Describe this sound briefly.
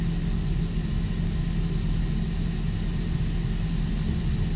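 Steady low drone of heavy machinery running, an engine-like hum with a constant low tone that never changes in level.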